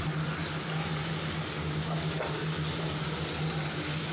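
Sliced onions and green chillies sizzling softly in oil and ghee in a nonstick wok as the onions fry toward brown, over a steady low hum.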